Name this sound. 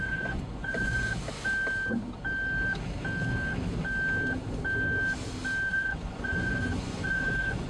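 reverse beeper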